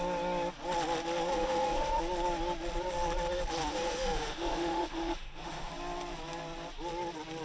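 Small gasoline engine of yard equipment running steadily, its speed wavering slightly up and down.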